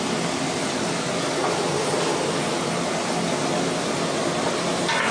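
Steady, even hiss of vegetables frying in a pot on a gas hob, with a brief voice about four and a half seconds in.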